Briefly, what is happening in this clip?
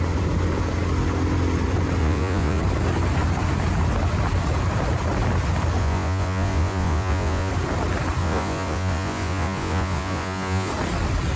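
Bajaj Pulsar 220's single-cylinder engine running steadily at highway cruising speed, mixed with a steady rush of wind on the microphone.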